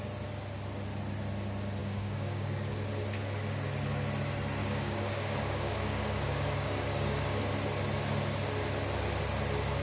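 Homemade exhaust fan, a washing-machine motor turning a fan blade, running steadily: a low electric motor hum with a rush of moving air.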